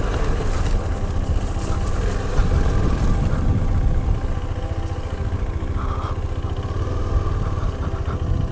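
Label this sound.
motor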